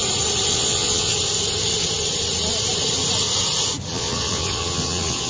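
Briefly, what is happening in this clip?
A large Russell's viper hissing loudly and steadily, a sound like a pressure cooker's whistle, with four brief breaks.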